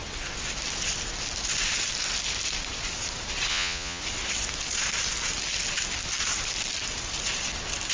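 Hands crushing lumps of dry sand-cement mix: an uneven run of gritty crunches and crackles, with crumbled grit and powder sifting down between the fingers.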